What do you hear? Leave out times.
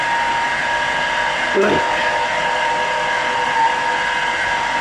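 Milling machine spindle running steadily with a steady whine.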